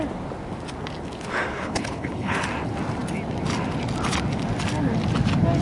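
Bicycle rolling over loose, coarse volcanic sand: the tyres crunch, and there are scattered clicks and rattles, with faint voices mixed in.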